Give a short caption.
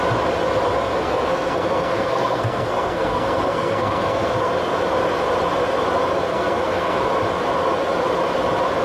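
Large vertical boring mill running in a steel-works machine shop: a steady mechanical drone with a constant hum, with no distinct strikes or breaks.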